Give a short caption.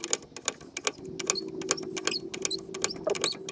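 Ratchet wrench clicking in quick, irregular runs, with small metal clinks, as a fitting on the fuel filter housing of a 7.3 IDI diesel is loosened. A faint steady hum runs underneath.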